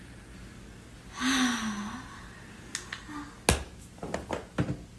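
A woman sighs once, the sigh falling in pitch, then snaps her fingers several times in quick succession, the first snap the sharpest.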